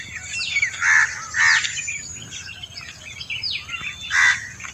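Dawn chorus of several birds: quick downward-sliding whistles and chirps, with louder, harsher calls about a second in, again just after, and near four and a half seconds.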